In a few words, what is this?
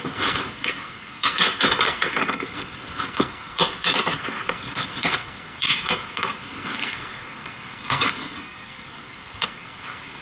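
impact driver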